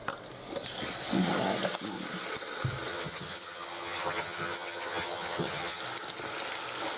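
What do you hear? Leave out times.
Raw chicken pieces sizzling as they go into hot oil and browned onions in a steel pot.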